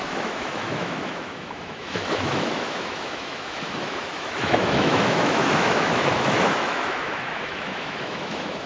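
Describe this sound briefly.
Ocean surf: waves breaking and washing in, the roar swelling and falling away in a slow cycle.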